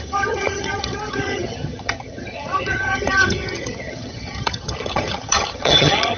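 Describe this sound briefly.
Outdoor youth softball game: scattered calls and chatter from players and onlookers.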